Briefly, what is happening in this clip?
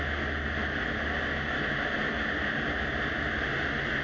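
Steady hiss and low hum of a quiet recording's background noise, heavily amplified, with no distinct events.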